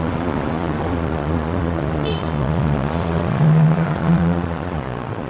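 Street traffic noise: a steady rush of passing cars, with one vehicle's engine drone swelling loudest about three and a half seconds in and then fading.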